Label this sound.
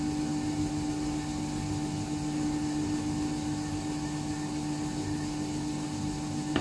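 forge fan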